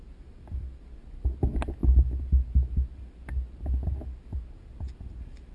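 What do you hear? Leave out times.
Handling and movement noise of a camera carried by a moving player: irregular low thumping rumbles and rustles, with scattered sharp clicks and knocks.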